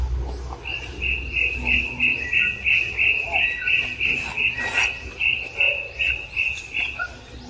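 Forest insects calling: a faint chirp repeats about three times a second throughout. Over it, a louder pulsing call runs at roughly three pulses a second from about a second in until near the end. A low rumble of wind or handling noise comes in the first two seconds.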